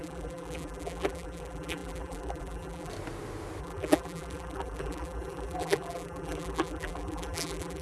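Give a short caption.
Scattered light clicks and taps from the parts of a Razer Base Station Chroma headset stand as they are handled and the upright arm is fitted into the base.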